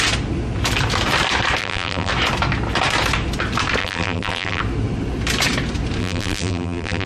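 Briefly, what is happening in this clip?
Aluminium foil on a sheet pan crinkling and a plastic bacon package rustling as raw bacon strips are handled and laid onto the pan, with scattered sharp clicks and taps in irregular bursts.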